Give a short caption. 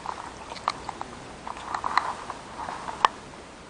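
Camera being handled and moved through grass and reeds: crackling and rustling in short clusters.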